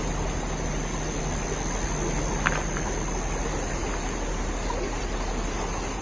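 Shallow river water rushing and rippling steadily over its bed, with one short high chirp about two and a half seconds in.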